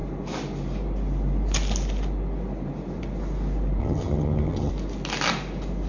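A cloth item with a strap being handled: three short rustles over a steady low hum.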